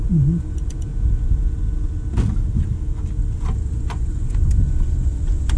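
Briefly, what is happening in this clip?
Plastic intake plenum knocking and clicking against the engine as it is worked free and lifted out.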